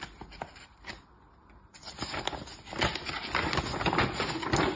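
Folded paper poster rustling and crinkling as it is unfolded by hand, dropping off for a moment about a second in, then busier with a few sharper crackles.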